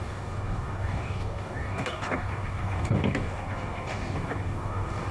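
Plastic gas can being handled on a table: two short rising squeaks, then a run of quick clicks and a few hard knocks around the middle, over a faint steady hum.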